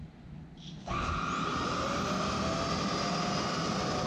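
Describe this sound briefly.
Roidmi F8 cordless stick vacuum switched on.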